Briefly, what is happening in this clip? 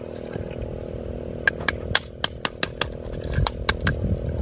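Knife blade chopping through snail shells on a small wooden board.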